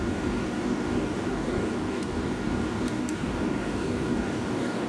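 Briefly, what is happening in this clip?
A fan running steadily with a low whooshing hum and a thin steady whine above it, and a few faint clicks from the gauge cluster's handheld push-button control switch.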